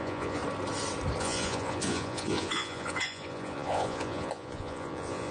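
Metal ladle scraping and clinking against a metal pan as paneer cubes are stirred into a thick masala gravy. There are a few sharp clinks over a steady background hum.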